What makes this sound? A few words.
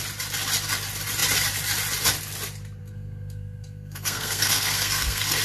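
plastic bag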